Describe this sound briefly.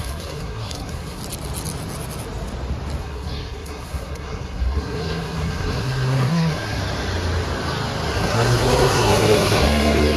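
Street traffic.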